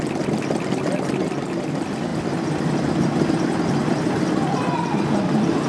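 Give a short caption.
Small model engines running: a steady, fast mechanical ticking and clatter, with people's voices in the background.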